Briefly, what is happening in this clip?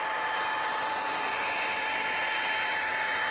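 HO scale model train carrying the camera along the track: a steady rolling rush of wheel and gear noise with a constant high whine.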